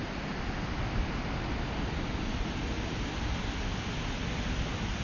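Steady rush of spring water flowing out, an even, unbroken wash of water noise.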